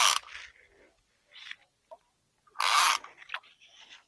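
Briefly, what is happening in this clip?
Fly line being pulled by hand.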